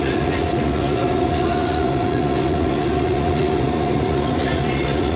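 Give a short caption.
International Harvester 1420 combine harvesting soybeans, heard from inside its cab: a steady mechanical drone of engine and threshing, with a high whine held on top.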